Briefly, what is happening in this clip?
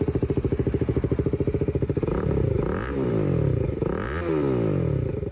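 BMW G310RR's single-cylinder engine running through a newly fitted aftermarket exhaust with its dB killer still in. It idles with a steady pulsing beat and is revved up and back down a few times.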